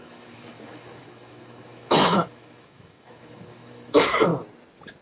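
A person coughing twice, two short harsh coughs about two seconds apart.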